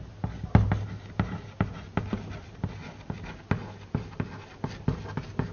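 Chalk writing on a chalkboard: a run of quick, irregular taps and short scratches as a word is written out.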